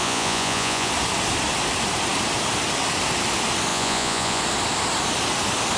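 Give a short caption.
Waterfall: a steady rush of water pouring down a tiered cascade.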